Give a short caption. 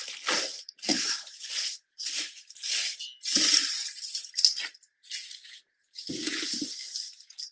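Popcorn, cornflakes, crushed pretzels and potato chips coated in gooey melted marshmallow being stirred with a spatula in a stainless steel bowl.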